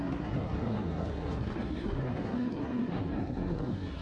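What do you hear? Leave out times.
Husqvarna dirt bike engine revving up and down as it is ridden along a rough trail, the pitch rising and falling with the throttle.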